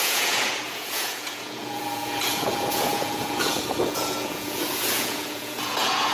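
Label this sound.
sheet metal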